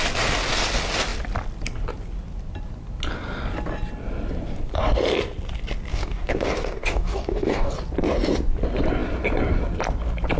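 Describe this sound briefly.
Close-miked eating: a person biting and chewing pieces of food from a bowl of soup, with many wet mouth clicks and crunches.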